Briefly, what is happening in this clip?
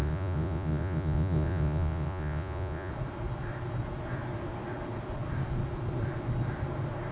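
Steady low rumble of wind buffeting an outdoor webcam microphone, rising and falling a little in strength.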